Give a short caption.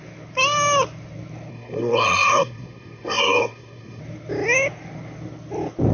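Scottish Fold mother cat meowing loudly and repeatedly, six calls that each rise and fall in pitch; she is calling after losing her newborn kittens.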